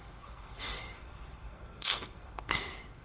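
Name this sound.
breath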